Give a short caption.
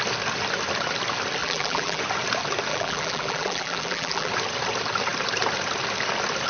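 Water trickling and running steadily through a small irrigation ditch.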